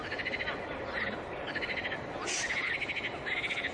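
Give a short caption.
A chorus of frogs calling from a pond.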